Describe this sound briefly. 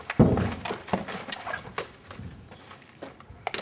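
Irregular knocks, clicks and rustles of toy rifles and vests being grabbed and handled.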